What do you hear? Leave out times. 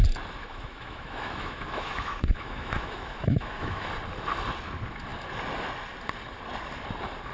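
Water rushing and splashing along the hull of a 1980 First 27 sailboat heeled over under sail, with wind buffeting the microphone. A few dull thumps.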